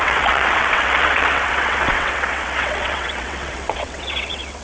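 Large audience applauding, a dense patter of clapping that slowly dies down, on an old recording with a low hum beneath it. Two sharp knocks stand out, about half a second in and near the end.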